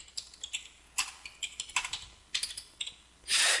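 Typing on a computer keyboard: faint, irregular key clicks.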